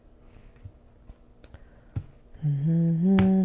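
A woman humming, coming in about two-thirds of the way through and stepping up in pitch. Before it is a quiet stretch with a few faint clicks of tarot cards being handled.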